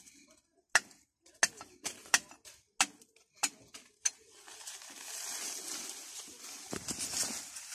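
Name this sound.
knife chopping wood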